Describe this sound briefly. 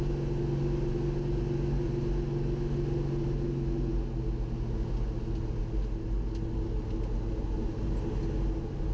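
1969 Dodge Coronet Super Bee's V8 running as the car cruises, a steady low exhaust note over wind and road noise.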